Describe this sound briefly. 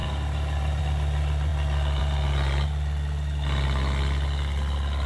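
Komatsu D20A crawler bulldozer's diesel engine running steadily as the dozer pushes a load of soil with its blade.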